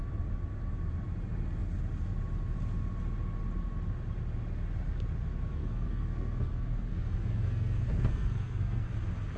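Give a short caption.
A four-wheel-drive vehicle driving, its engine and running gear making a steady low rumble, with a faint steady whine.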